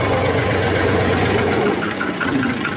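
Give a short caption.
Fiat 480 tractor's three-cylinder diesel engine running, heard from the driver's seat.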